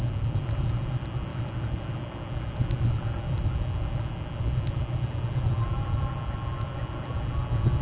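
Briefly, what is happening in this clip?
Steady low rumble.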